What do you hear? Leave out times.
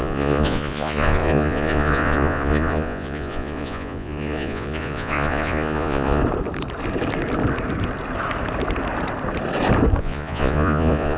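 Mountain bike riding down a wet, rough trail, heard from an on-bike action camera: wind buffeting the microphone over the rumble of tyres on mud and rock. The frame and suspension give frequent knocks and clatters over bumps.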